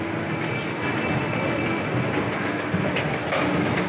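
A 1996 LG escalator running steadily on its way down: an even mechanical drone with a faint steady low tone. A sharp click comes near the end as the steps reach the landing.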